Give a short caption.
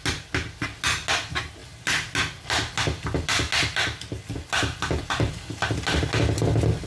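Metal spoon knocking and scraping against a non-stick frying pan while breaking up cooked hake fillets among sautéed onions.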